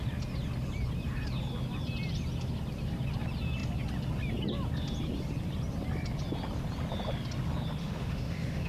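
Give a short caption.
Many small birds chirping and calling, with short quick rising and falling notes all the way through, over a steady low rumble.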